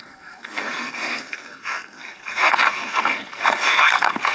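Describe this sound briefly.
A pig mouthing and chewing an action camera, its teeth and snout scraping and crunching right against the camera in rapid clicks and scratches.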